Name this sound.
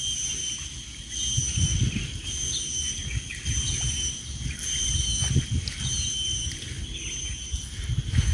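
insects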